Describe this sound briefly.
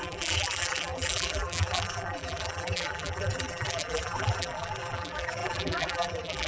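Demolition-derby pickup truck engines running with a steady low rumble as the trucks drive onto the dirt arena, over the chatter of a grandstand crowd.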